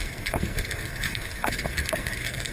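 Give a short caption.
Underwater ambience picked up by a GoPro in its housing on a freediver's mask.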